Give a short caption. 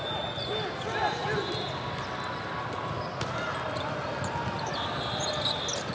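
Volleyball rally in a large hall.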